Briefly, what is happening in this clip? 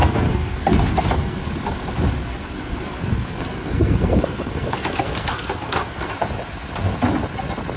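Heil MultiTask automated side-loader garbage truck working carts at the curb: its engine running steadily, with repeated loud knocks and clatter as the arm grabs, lifts and dumps the carts.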